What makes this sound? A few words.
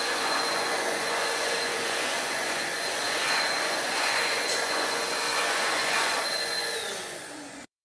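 hand dryer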